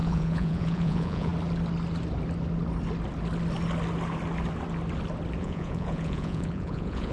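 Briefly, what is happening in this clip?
Steady rush of a river flowing over rocky shallows, with a steady low hum underneath.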